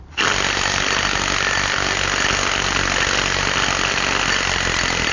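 Power tool running steadily on a long extension to spin a spark plug out of a cylinder head. It starts abruptly and cuts off suddenly about five seconds later.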